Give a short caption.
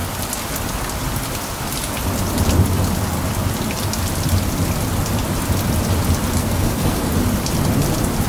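Steady rain falling on a surface.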